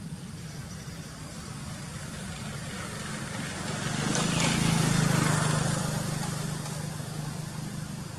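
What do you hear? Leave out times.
A motor vehicle driving past.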